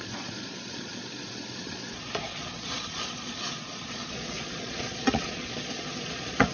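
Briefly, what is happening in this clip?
Metal tongs clicking and clattering against a stainless steel pot as noodles are stirred into boiling water.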